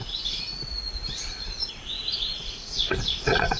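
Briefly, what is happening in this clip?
European goldfinches in the breeding cages chirping and twittering.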